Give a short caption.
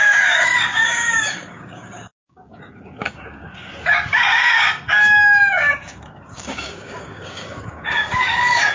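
Chickens calling.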